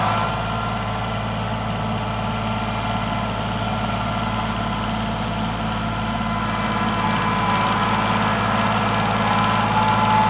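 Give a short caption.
Kubota L3901 compact tractor's three-cylinder diesel engine running steadily as the tractor climbs a snowy slope.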